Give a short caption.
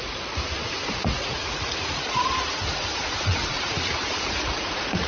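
Steady rush of a small creek running over rocks.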